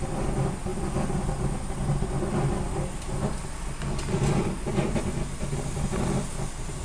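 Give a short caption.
Steady low roar of gas flame and white wine boiling hard in a small aluminium saucepan on a portable butane stove, as the wine's alcohol burns off.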